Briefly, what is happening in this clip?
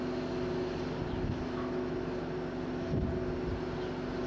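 Steady mechanical hum with several held tones, like a motor or engine running.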